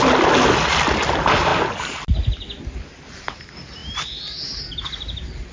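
Splashing of a swimmer's front-crawl strokes through lake water, cut off abruptly about two seconds in. Then quiet outdoor air with a few bird calls: two short rapid trills and a rising whistle.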